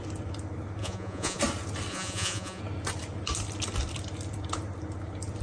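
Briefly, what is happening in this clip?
Silicone spatula scooping and scraping thick chocolate biscuit mixture out of a glass bowl into a plastic-wrap-lined loaf tin: scattered soft clicks, taps and squelches over a low steady hum.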